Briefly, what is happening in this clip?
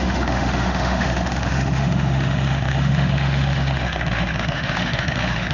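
Engines of old cars and trucks rolling past at low speed, a deep steady engine note.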